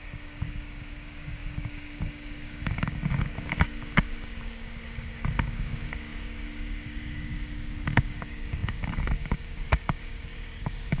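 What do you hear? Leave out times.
Caterpillar 259D compact track loader's diesel engine idling steadily as an even hum.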